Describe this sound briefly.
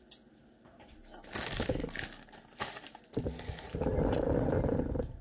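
Dishes and utensils being handled at a meal table: scattered clicks and clinks, with a few longer rustling, shuffling stretches.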